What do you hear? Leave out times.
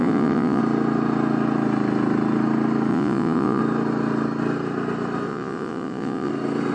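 Pasquali two-wheeled tractor's engine running steadily under load while its Berta flail mower cuts long, damp grass.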